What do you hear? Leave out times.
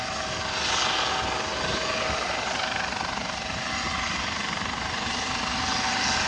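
Rescue helicopter running, a steady engine drone with a constant high two-note whine and a pulsing rumble, over rough sea and wind on the microphone.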